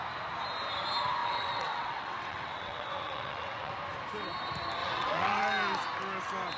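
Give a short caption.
Indoor volleyball hall ambience: many voices talking at once across a large echoing hall.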